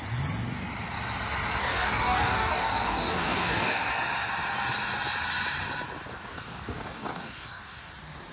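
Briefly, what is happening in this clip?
Semi-truck diesel engine pulling past close by.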